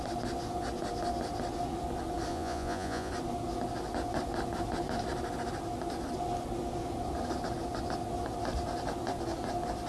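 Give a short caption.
Graphite pencil scratching on paper in rapid short hatching strokes, shading fur, over a faint steady hum.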